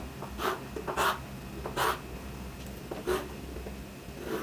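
Chalk scraping on a chalkboard as straight table lines are drawn: about six short strokes, spaced half a second to a second apart.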